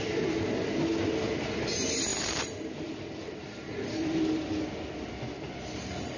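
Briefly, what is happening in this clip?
Kintetsu limited express electric train passing close by on a curve.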